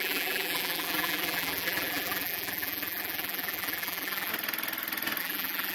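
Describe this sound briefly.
Kohler K-series single-cylinder engine running steadily on propane, after its mixture was leaned out, and driving the belt-driven Ingersoll Rand air compressor pump as it builds tank pressure.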